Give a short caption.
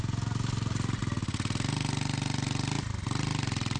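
Small engine of a homemade motorbike running loud, a fast stutter of firing pulses.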